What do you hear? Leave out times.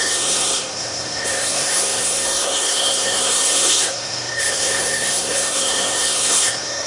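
Table saw running steadily, with five cuts into walnut blocks. Each cut is a stretch of louder, high cutting noise over the steady hum of the motor and blade.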